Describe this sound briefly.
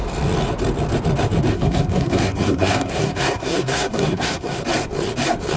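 Handsaw cutting across a timber batten in steady, rhythmic back-and-forth strokes, making a series of relief cuts down to a marked depth.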